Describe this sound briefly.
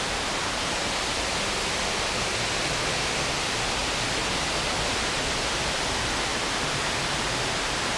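Steady, unbroken rush of running creek water.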